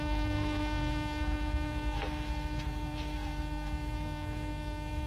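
Steady electrical hum and buzz on the audio track, with a low rumble underneath and a couple of faint clicks about two and three seconds in.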